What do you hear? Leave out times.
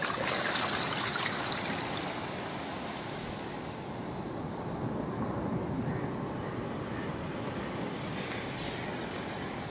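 Ocean surf breaking and washing up a beach: a steady rush of water that swells and eases in slow surges.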